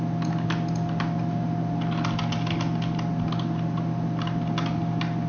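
Computer keyboard keystrokes: scattered clicks, with quick runs of them about halfway through and again near the end. A steady low electrical hum and a faint steady tone run underneath.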